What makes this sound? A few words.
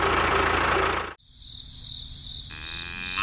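cow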